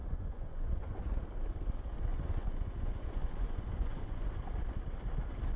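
Steady low rumble of a vehicle on the move: road and wind noise.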